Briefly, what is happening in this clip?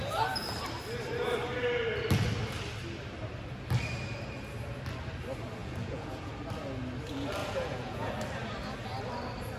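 Volleyball bouncing and being struck on a sports-hall floor amid players' shouts and calls, all echoing in the large gym.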